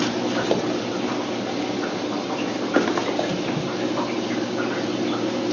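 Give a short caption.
Ragdoll kittens' paws and claws making scattered light clicks and taps on a tile floor as they play.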